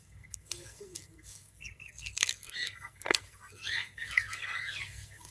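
Small birds chirping and twittering faintly in quick calls that slide up and down, with a few sharp clicks among them.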